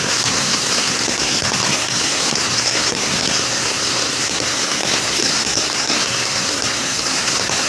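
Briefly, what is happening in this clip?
Steady rain falling: an even hiss with many sharp separate drops ticking through it.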